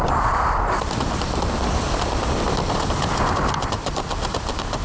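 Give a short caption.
Wind rushing over a skydiver's helmet camera microphone under an open parachute.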